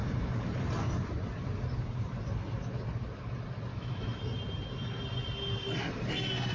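Cab interior of a moving turbocharged diesel truck: steady engine drone and road noise while driving. A thin high whistle comes in about three and a half seconds in, and a brief louder sound rises near the end.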